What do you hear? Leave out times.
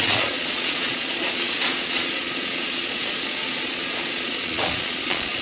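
Steady, fairly quiet hiss and sizzle of food cooking in pots on a gas stove, with a few faint knocks in the background.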